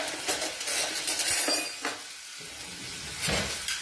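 Food sizzling in a frying pan on a gas stove while a wooden spoon stirs and scrapes, with clinks of utensils and dishes against the pans. A sharp knock comes about three and a half seconds in.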